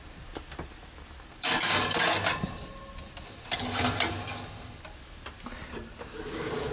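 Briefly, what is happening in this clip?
Dometic campervan oven being loaded: a click as the door opens, clattering and scraping as a baking tray is slid onto the metal rack.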